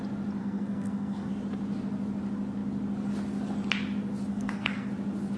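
A steady low hum with two short, light clicks, about four and five seconds in.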